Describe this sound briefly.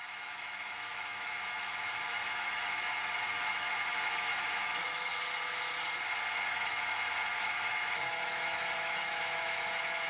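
Milling-machine spindle running with a steady high whine.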